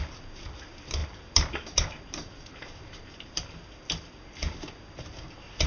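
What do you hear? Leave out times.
Hand masher crushing peeled hard-boiled eggs in a glass bowl.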